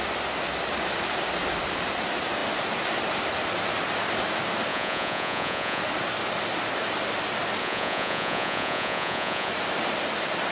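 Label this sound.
creek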